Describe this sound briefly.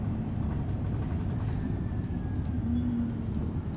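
Interior of a Stagecoach Enviro200 single-deck bus under way: the engine and road noise run steadily.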